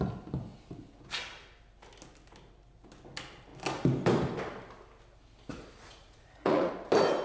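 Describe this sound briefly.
Wooden boards of an old paddle boat being pried and knocked loose.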